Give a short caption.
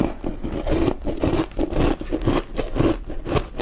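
Purple frozen ice being bitten and chewed: a dense, unbroken run of crackling crunches made of many sharp clicks.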